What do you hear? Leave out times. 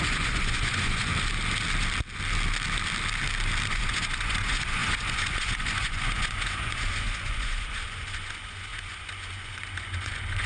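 Car driving fast on a wet race track, heard from beside the front wheel: a steady hiss of tyre spray and wind, with the engine running underneath.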